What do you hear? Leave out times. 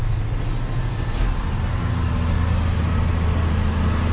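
Hino 500 truck's diesel engine running steadily while driving, heard from inside the cab along with tyre and road noise.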